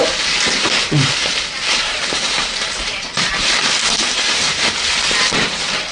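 Plastic wrapping and packing tape around a soft parcel crinkling and rustling as it is cut and pulled open with scissors, with a few sharp snaps or snips, one about three and a half seconds in and two more near the end.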